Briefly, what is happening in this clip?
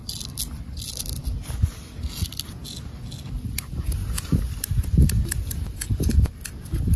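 Straight razor scraping through facial stubble in short strokes.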